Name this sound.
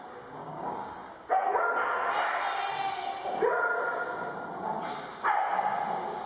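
dog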